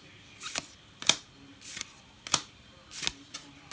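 A stack of Topps baseball cards being flipped through by hand, each card slid off the front of the stack with a short snap. About seven snaps in a row, roughly one every two-thirds of a second.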